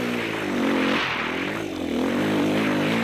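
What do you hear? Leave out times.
Enduro dirt bike engine revving up and down continuously as the bike is ridden through snow.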